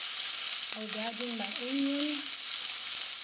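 Chopped onion sizzling in hot groundnut oil in a frying pan: a steady hiss with small crackles running through it.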